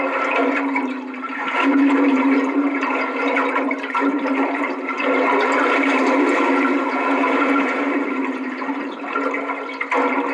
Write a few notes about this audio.
Recorded with a stereo pair of JrF contact mics taped to metal sea stairs into a Sound Devices MixPre-3.